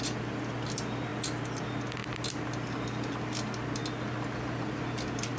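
Light metallic clicks and ticks of a nut, washers and a wire eyelet being handled on an alternator's terminal stud, with a small cluster of louder clicks about two seconds in, over a steady low hum.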